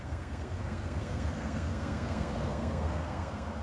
Sound effects > Vehicles
Bus sound in Tampere Hervanta Finland